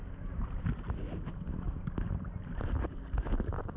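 Steady low engine hum with wind noise and scattered knocks over it.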